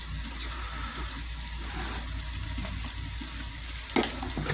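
Onion and garlic frying in oil in a steel pot: a quiet, steady sizzle. About four seconds in there is one sharp tap.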